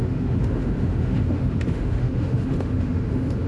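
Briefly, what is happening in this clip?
Steady low rumble of a vehicle's engine and road noise as it drives along.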